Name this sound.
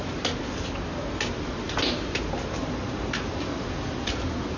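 clicks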